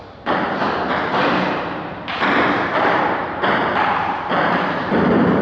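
Table tennis rally: the ball knocking off paddles and the table about once every three-quarters of a second, starting about half a second in, each hit echoing in a bare hall.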